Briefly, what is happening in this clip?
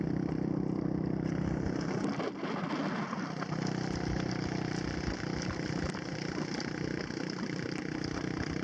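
Quad (ATV) engine running steadily as it tows a sled over snow, over a constant rushing noise.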